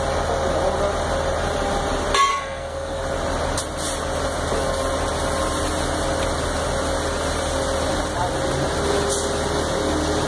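Concrete mixer truck running steadily while it discharges concrete down its steel chute, with a sharp knock about two and a half seconds in.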